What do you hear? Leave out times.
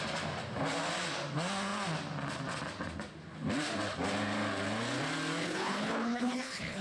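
Rally cars at full throttle in several passes. The engines rev hard, their pitch climbing and dropping again and again through gear changes and lifts.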